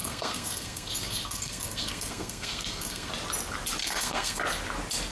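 American Eskimo dog chewing kibble: faint, irregular crunches and clicks, coming thicker about three and a half seconds in and again near the end.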